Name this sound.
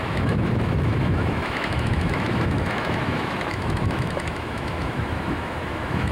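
wind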